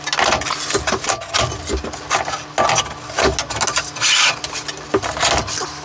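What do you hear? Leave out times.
Sheet-metal and plastic parts of a JGaurora A5 3D printer being handled and set in place: scattered knocks, clicks and clunks, with a couple of brief rustles of packaging.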